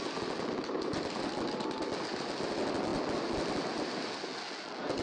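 Fireworks going off: a ground firework spraying sparks with a dense, rapid stream of crackling pops over a steady hiss, easing briefly about four and a half seconds in.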